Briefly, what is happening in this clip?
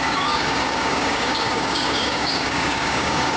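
Iveco fire engines running at the scene: a loud, steady mechanical drone with a constant high whine held throughout.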